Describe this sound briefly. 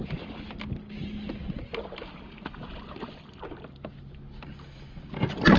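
Water splashing as a hooked largemouth bass is reeled in to a fishing kayak and scooped into a landing net.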